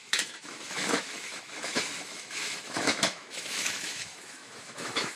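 Items being rummaged through and moved around in a cardboard box: irregular rustling and crinkling with scattered knocks.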